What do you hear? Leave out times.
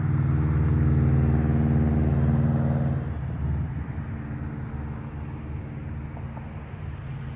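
A road vehicle's engine nearby.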